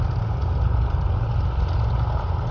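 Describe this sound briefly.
Wright R-2600 radial engines of a B-25 Mitchell bomber running at low power as it taxis close by: a steady, deep, rumbling drone.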